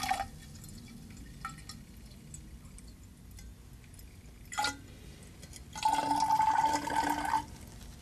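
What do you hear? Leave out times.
Liquid poured into a glass graduated cylinder: two short splashy pours, a few light glass clinks.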